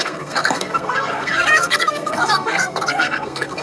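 Several people talking over one another at once in a busy room, a jumble of voices that is loudest around the middle.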